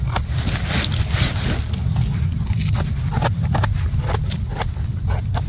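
A small knife scraping and cutting the firm stem bases of porcini mushrooms: a run of short scrapes and clicks, with a longer scraping stretch about half a second in.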